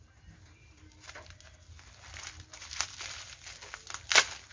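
Plastic bubble-wrap packaging being handled and pulled open, crinkling. Quiet at first; the crinkling builds from about a second in, with a sharp crackle in the middle and a louder one near the end.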